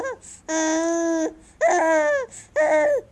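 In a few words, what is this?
baby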